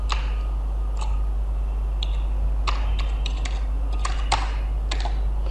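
Scattered, irregular clicks of computer keyboard keys, about a dozen, over a steady low electrical hum.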